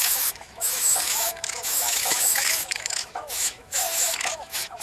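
Aerosol spray-paint can hissing as black paint is sprayed onto a rough stone wall to write a tag. The hiss comes in a run of short bursts, stopping and starting about every half second to second between strokes.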